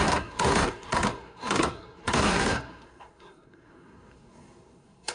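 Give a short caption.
DeWalt 20V XR brushless cordless impact wrench hammering in about seven short bursts, spinning the nut off a leaf-spring mounting bolt, which comes off easily.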